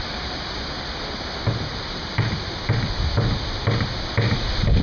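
Footsteps on gravel, about two steps a second, starting a couple of seconds in and getting louder toward the end.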